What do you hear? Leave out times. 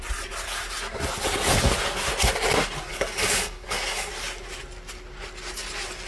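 Paintbrush loaded with acrylic rubbing and scrubbing on a surface in short scratchy strokes.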